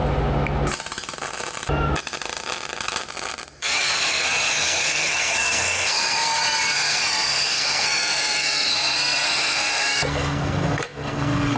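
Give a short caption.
Repeated bursts of MIG welding on the thin steel shell of a refrigerant cylinder, each starting and stopping suddenly, several over a steady hum.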